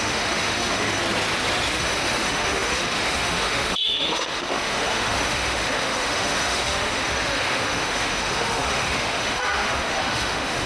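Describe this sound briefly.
Busy city-street traffic noise with a few short vehicle horn toots.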